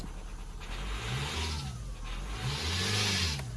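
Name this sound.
diesel engine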